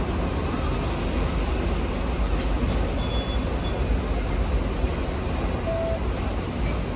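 Hong Kong double-decker VVVF tram travelling along its street track, a steady low rumble mixed with road traffic.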